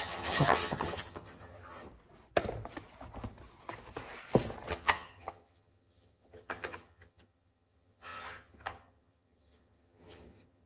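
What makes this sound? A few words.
leather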